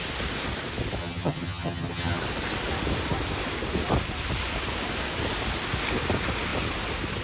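Wind buffeting the microphone over a steady rushing noise, with a few faint knocks.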